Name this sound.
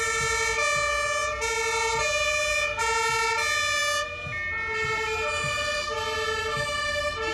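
fire engine siren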